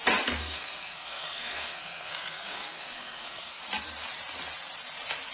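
Aloo methi (potato and fenugreek leaves) sizzling in a pan while it is stirred with a wooden spatula, a steady frying hiss with a few light knocks of the spatula against the pan.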